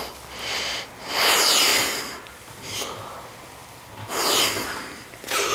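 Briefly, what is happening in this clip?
A man's heavy breathing during lat pulldown reps.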